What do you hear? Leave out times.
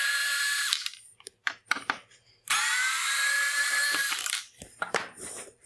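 Electric screwdriver spinning out the T20 Torx screws that hold the headlight's cooling fan.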